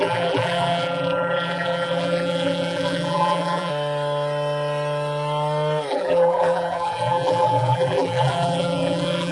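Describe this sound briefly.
Chainsaw running at full throttle while ripping a long squared ironwood (kayu besi) beam lengthwise.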